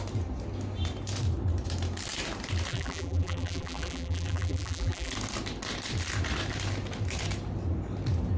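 Light crinkling and rustling of a paper-and-plastic packaging sleeve handled up close as an embroidered patch is slid into it. The crackle is quick and irregular and stops about 7.5 seconds in, over a faint steady low hum.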